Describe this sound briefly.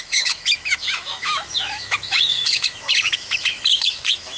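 Javan myna (jalak kebo) singing a fast, varied run of chattering chirps, clicks and quick whistles, with brief thinner stretches along the way.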